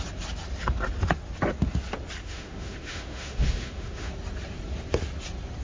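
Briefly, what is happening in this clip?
A brush scrubbing and rubbing the car's interior surfaces, with irregular scraping strokes and scattered small knocks.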